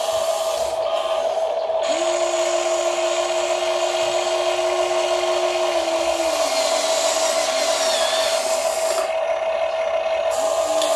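Whine of the small electric motors of a Huina RC excavator as the boom lowers and the bucket digs into a pile of rocks. A steady high whine runs throughout. A second, lower motor tone comes in about one and a half seconds in and slides down near the middle.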